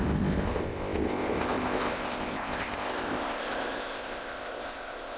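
Loud, steady rushing of wind and road noise as an inflatable ring is towed fast along asphalt behind a Lamborghini sports car. A low engine note from the car sounds in the first half second.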